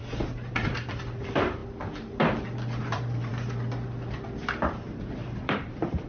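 A series of sharp knocks and thumps, the loudest two a little under a second apart early on and another near the end, as someone walks down carpeted stairs holding the camera. A steady low hum runs underneath.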